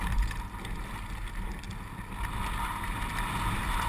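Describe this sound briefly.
Downhill mountain bike rolling fast over a dirt and rock trail: steady wind rush and rumble on the action-camera microphone, with the rattle of the bike over rough ground and scattered knocks from hits on rocks.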